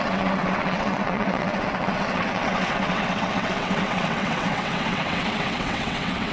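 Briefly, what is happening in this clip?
Steam train running past, a steady loud rush of exhaust and train noise.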